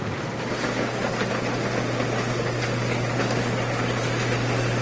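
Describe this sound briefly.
Factory machinery noise: a steady mechanical din.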